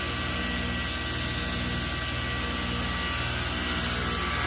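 Single-phase electric motor, about 1.5 hp, driving a belt grinder and running steadily in reverse rotation, with an even hum and the whir of the abrasive belt.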